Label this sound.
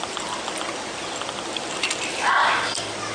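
fishing reel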